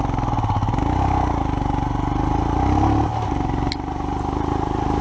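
Royal Enfield Himalayan's 411 cc single-cylinder engine running under way up a dirt road. The engine note dips briefly a little past three seconds in, and there is one sharp click just before four seconds.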